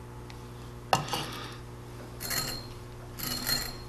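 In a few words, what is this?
hand tap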